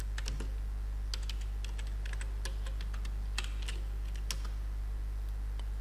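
Computer keyboard keys being typed in short, irregular clicks as a command is entered, over a steady low hum.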